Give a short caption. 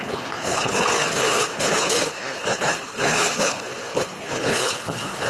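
Enduro motorcycles revving hard on a dirt trail, the engine pitch rising and falling with repeated throttle blips and a few sharp knocks.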